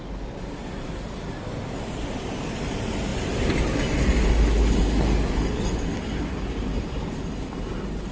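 A large vehicle passing close by: a deep rumble with road noise that swells to its loudest about halfway through and then fades.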